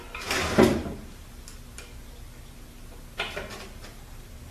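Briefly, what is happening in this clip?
Metal transmission parts and hand tools clinking and knocking: a few separate clanks.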